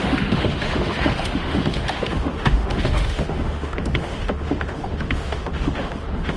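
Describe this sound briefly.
Hooked sea trout splashing and thrashing at the water's surface beside a kayak, with wind on the microphone.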